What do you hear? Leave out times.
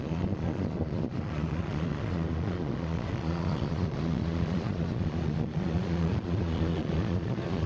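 Steady wind noise on the microphone over motorcycle engines and road traffic running.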